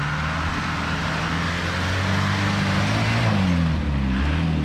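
Mahindra jeep's diesel engine pulling hard in low gear as it climbs a rocky slope. The revs rise about two seconds in, then dip and rise again near the end.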